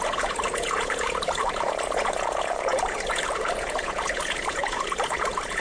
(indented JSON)
{
  "title": "Lithuania, Stabulankiai, first heard frog - first heard frog",
  "date": "2012-04-11 15:30:00",
  "description": "the very first croaking frog I've heard this spring",
  "latitude": "55.51",
  "longitude": "25.45",
  "altitude": "162",
  "timezone": "Europe/Vilnius"
}